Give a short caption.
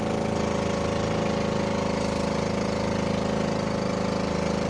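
Small boat engine running steadily.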